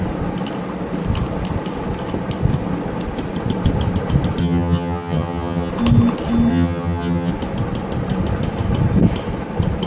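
Small wire whisk beating cake batter in a ceramic mug: rapid, irregular clicks and taps of the wires against the inside of the mug. Two short beeps sound a little past halfway.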